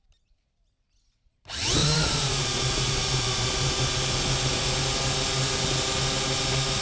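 Syma X8C quadcopter's motors and propellers spinning up suddenly about one and a half seconds in, rising quickly in pitch and then holding a loud, steady whine as it lifts off, heard through the camera mounted on the drone.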